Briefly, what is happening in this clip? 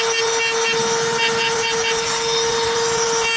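Hand-held electric rotary tool (die grinder) with a small engraving bit, running at a steady high-pitched whine while its bit scratches lines into a stone slab in short strokes.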